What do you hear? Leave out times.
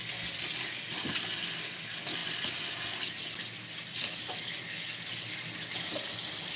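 Kitchen tap running into a stainless steel sink while a plastic bowl is rinsed under it.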